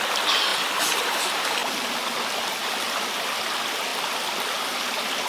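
A shallow rocky stream flowing, a steady rushing of water, with a short crackle about half a second in.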